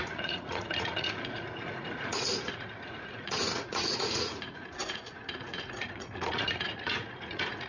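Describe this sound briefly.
Glass marbles rolling along a wooden HABA marble run: a continuous wooden rolling rumble with many clicks and clinks as marbles knock against the tracks and each other.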